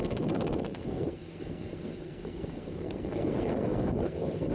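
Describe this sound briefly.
Wind on the camera microphone and a snowboard sliding and scraping over snow.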